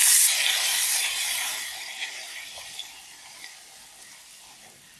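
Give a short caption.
Margarine dropped into a hot frying pan, sizzling loudly as it melts.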